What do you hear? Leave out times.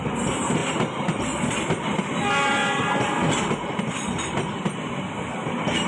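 Coaches of the Malabar passenger train rolling past at close range, a steady rumble with the wheels clacking over the rail joints and the switch.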